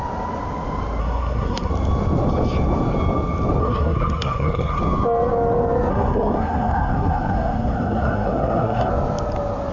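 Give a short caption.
Fire engine siren wailing, sliding slowly up and down in pitch.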